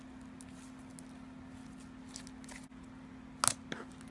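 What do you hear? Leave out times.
Thick, buttery slime being kneaded and squished by hand, giving scattered sharp clicks and pops at irregular intervals. A steady low hum runs underneath.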